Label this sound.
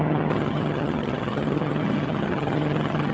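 helicopter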